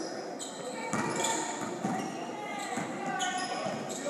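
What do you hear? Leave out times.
Basketball game in a gym: the ball dribbling on the hardwood court, short high sneaker squeaks, and players and spectators calling out.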